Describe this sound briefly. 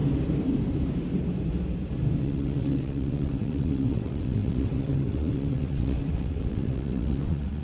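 Running noise inside a moving KiHa 47 diesel railcar: a steady low rumble of wheels on rail, with scattered knocks from the track.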